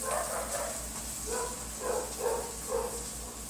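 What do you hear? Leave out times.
Broa batter sizzling in hot oil in a frying pan, the sizzle starting just after the batter is ladled in. Over it a dog barks again and again in short yaps.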